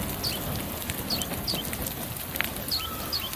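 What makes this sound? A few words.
bird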